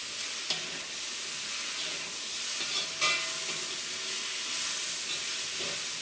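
Chicken pieces, cabbage and capsicum sizzling as they are stir-fried in a wok, with a steady hiss, and a metal spatula scraping and knocking against the pan now and then.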